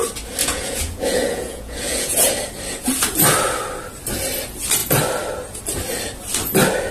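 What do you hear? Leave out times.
A man breathing hard and wheezing.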